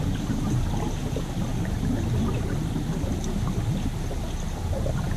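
River current heard from under the water: a steady low rumble and gurgle of flowing water, with faint scattered ticks.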